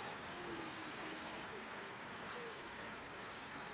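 Steady high-pitched buzz of a summer cicada chorus, running on without a break, with faint distant voices beneath it.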